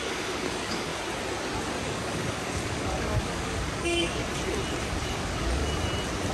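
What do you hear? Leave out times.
Steady hiss of heavy monsoon rain.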